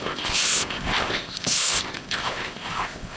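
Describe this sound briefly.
Fly line being pulled by hand through the rod guides.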